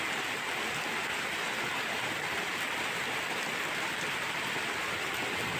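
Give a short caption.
Heavy, steady rain pouring down.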